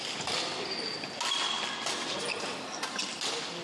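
Badminton rally: rackets striking the shuttlecock in several sharp hits, the loudest about one and a half seconds in, echoing around a large hall. Short high squeaks of shoes on the wooden court come between the hits.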